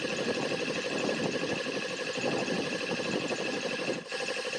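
Old belt-driven piston air compressor running steadily with a fast, even pulsing, pumping its tank up toward the 100 PSI cut-out newly set on its pressure switch. The sound dips briefly about four seconds in.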